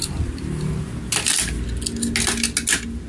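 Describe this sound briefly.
Die-cast toy cars and plastic track pieces clicking and clinking as they are handled and set up.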